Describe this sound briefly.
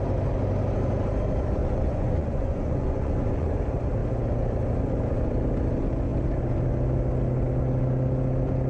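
A pickup truck's engine working hard as it tows a loaded gooseneck trailer up a grade, with tyre and gravel road noise.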